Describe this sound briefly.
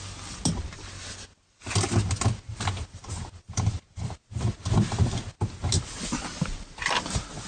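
Screws being undone and a plastic floor access cover handled with a screwdriver: scattered clicks, taps and short scrapes of the tool, the screws and the plastic, with brief pauses between them.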